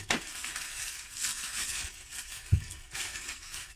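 Plastic bread bag crinkling and rustling as frozen bread is handled, with one dull thump about two and a half seconds in.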